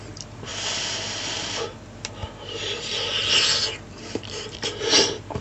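A person eating a bite of boiled egg: soft rasping breaths through the nose while chewing, three of them, with a few faint clicks in between.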